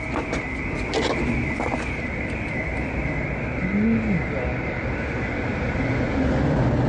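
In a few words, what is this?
ambient noise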